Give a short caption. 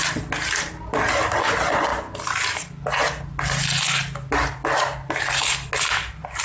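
Green plastic spatula stirring a thick whipped ice-cream mixture in a large plastic basin.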